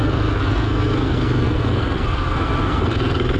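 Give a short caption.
KTM 450 EXC's single-cylinder four-stroke engine running steadily under way.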